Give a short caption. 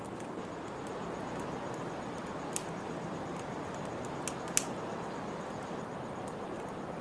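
Wood fire burning in a stacked-brick rocket stove: a steady rushing noise with occasional sharp crackles and pops.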